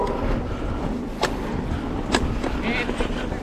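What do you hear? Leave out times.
Wind rushing over the microphone and a bike rolling on a dirt trail, with scattered clicks and rattles from the bike over bumps.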